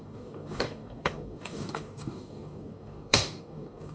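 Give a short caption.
Plastic casing of a ZKTeco LX50 fingerprint attendance terminal handled and turned over in the hands, giving faint scattered clicks and taps.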